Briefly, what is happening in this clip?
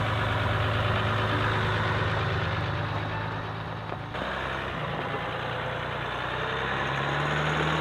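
Jeep Gladiator pickup with its engine running steadily.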